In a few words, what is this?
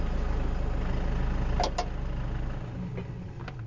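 hand tools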